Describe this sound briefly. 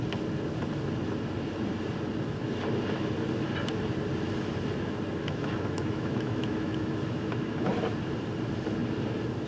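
Ferry under way: a steady low drone of the ship's engines with a hum, mixed with wind and sea noise. A few brief knocks.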